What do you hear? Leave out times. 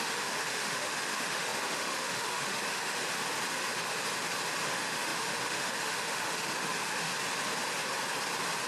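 Steady rushing noise of running water, unchanging throughout.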